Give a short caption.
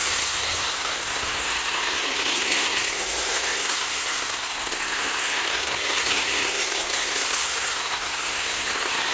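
Rice grains pouring from a swinging pendulum onto a corrugated sheet, a dense rattling patter of grains on the ridges.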